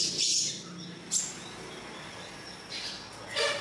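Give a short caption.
A caged siri-siri besar songbird singing in full voice ('gacor'): a long, varied run of chirps, rapid rattling trills and whistled glides, with short pauses between phrases.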